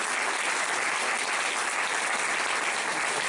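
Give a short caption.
Audience and panel applauding steadily.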